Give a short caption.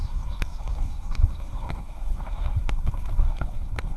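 Paddling an inflatable kayak: irregular sharp knocks and clicks of the paddle against the boat and water, over a low rumble.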